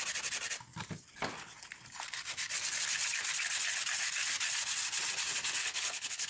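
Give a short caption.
Hand-sanding a wooden lantern piece caked with old candle wax and soot: a scratchy rasp of sandpaper in long runs of quick back-and-forth strokes, broken by brief pauses.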